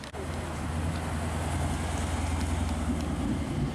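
Ford Mustang GT's V8 running at low revs as the car rolls slowly, a steady deep engine note that starts abruptly just after the start and steps up in pitch near the end.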